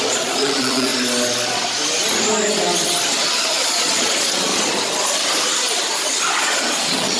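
Radio-controlled electric short course cars racing on an indoor track, their motors whining as they speed up and slow down, with a voice talking over it and a sharp knock about six and a half seconds in.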